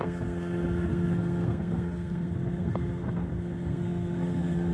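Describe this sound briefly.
Outboard motor of a small wooden fishing boat running steadily under way, holding an even pitch.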